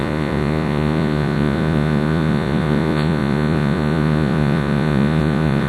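Steady low hum over an even background hiss, with a single faint tick about three seconds in; no meowing.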